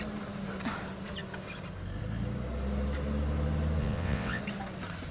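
Game-drive vehicle engine running at low speed while it is manoeuvred into a parking spot, its pitch shifting and its level rising in the middle before easing off. A few faint, brief high chirps sound over it.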